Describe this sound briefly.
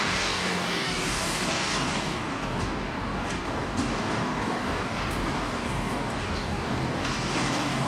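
Steady road traffic noise with a few faint knocks.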